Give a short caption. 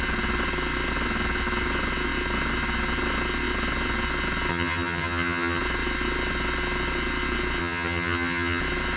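Miniscribe 3425 MFM hard drive running: a loud, steady whine from the spindle motor, with the stepper motor rapidly stepping the heads back and forth across the tracks during a surface scan that is turning up bad sectors.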